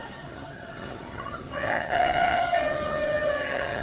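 A rooster crowing once: one long call starting about halfway through, dropping slightly in pitch at the end.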